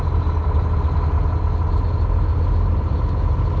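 Semi truck's diesel engine running as the truck rolls slowly, heard from inside the cab as a steady low drone with a faint constant whine above it.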